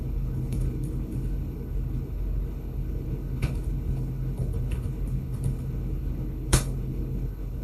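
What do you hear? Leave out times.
Computer keyboard keys tapped unevenly, a few keystrokes at a time, as a shell command is typed out.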